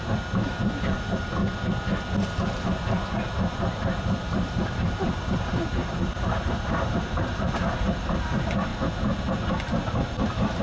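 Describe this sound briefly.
Steam locomotive working a goods train, a loud, dense hiss of steam and exhaust.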